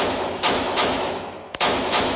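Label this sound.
rifle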